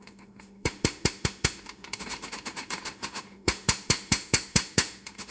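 Hand-operated flour sifter working powdered sugar through its mesh: quick mechanical clicks, about five a second, in runs with short pauses.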